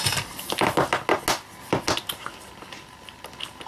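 Four AA nickel-metal hydride batteries handled and set down into a row on a mat: several sharp clicks and taps in the first half, then only faint handling.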